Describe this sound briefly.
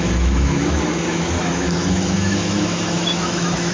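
Steady mechanical hum over outdoor background noise.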